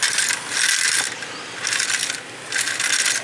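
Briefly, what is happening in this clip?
Antique wooden pull toy on a tin base rattling and clattering in uneven bursts as it is pulled along concrete, its wooden wheels turning a crank that jerks the wooden legs back and forth.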